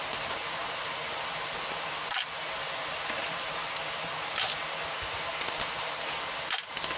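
Scattered sharp clicks and light taps of metal bicycle parts being handled on a repair stand, several of them bunched together near the end, over a steady hiss.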